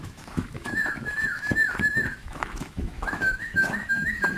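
A person whistling a held high note with small upward flicks, in two stretches with a short break between, over soft footsteps on dirt.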